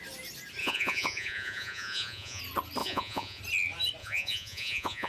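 Many caged songbirds calling at once: overlapping chirps and whistles, with several runs of sharp clicking calls starting about half a second in.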